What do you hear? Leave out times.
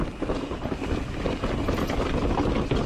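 Mountain bike descending a rocky dirt trail: knobby tyres crunching over dirt and stones while the bike rattles and clatters with many quick knocks, over a steady low rumble.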